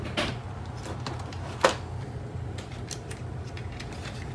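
Small clicks and rustling of wires being handled and pressed into the plastic chassis of a Shark robot vacuum, with one sharper plastic click a little under two seconds in, over a steady low hum.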